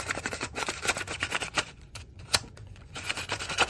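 Plastic Paterson developing reel, wound with film, handled and twisted between the hands: quick runs of small plastic clicks and rubbing, with one sharper click about two and a half seconds in.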